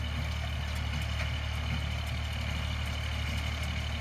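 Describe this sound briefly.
Bolinder-Munktell tractor engine running steadily as it pulls a Rivière Casalis medium-pressure baler through windrowed hay, growing louder as it approaches.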